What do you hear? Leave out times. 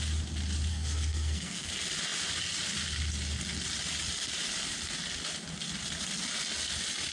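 Dry fallen leaves crackling and rustling, swelling and fading in waves, with a low rumble now and then.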